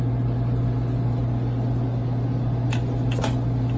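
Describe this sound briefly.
A steady low mechanical hum.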